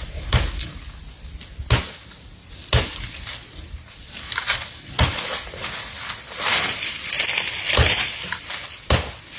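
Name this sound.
chopping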